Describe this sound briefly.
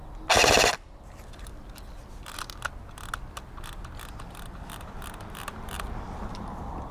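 Airsoft electric gun, an H&K 416 replica running on an 11.1 V battery, test-firing.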